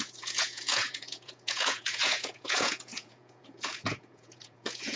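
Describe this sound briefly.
Foil trading-card packs crinkling and tearing as they are ripped open and handled, in repeated short bursts of crackling.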